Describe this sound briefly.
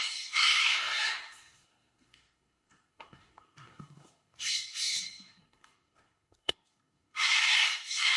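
Large parrot screaming.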